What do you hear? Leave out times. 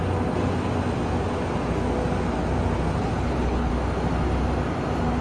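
Diesel commuter-train locomotives running: a steady, heavy low rumble from the Tri-Rail locomotive standing close by, as another train pulls out.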